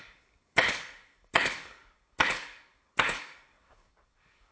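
Pneumatic staple gun firing staples through canvas into a wooden flat frame: four sharp cracks, about one every 0.8 seconds, then a pause near the end.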